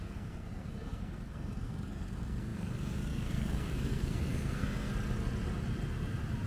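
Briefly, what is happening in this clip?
Street traffic.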